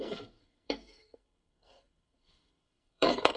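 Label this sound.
drink pouring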